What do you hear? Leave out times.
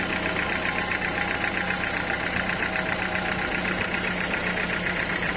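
Band sawmill's engine running steadily with a fast, even pulse, the saw idling between cuts rather than in the wood.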